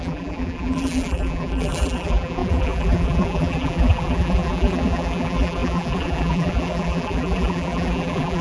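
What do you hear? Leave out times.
Diesel engine of a New Flyer XD40 city bus idling at the curb.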